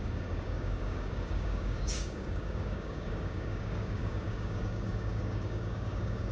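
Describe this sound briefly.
Heavy truck cruising at highway speed, heard from inside the cab: a steady low engine drone over tyre and road noise.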